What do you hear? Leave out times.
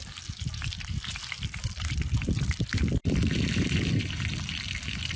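Two whole fish sizzling and crackling in hot oil in a frying pan on a portable gas stove.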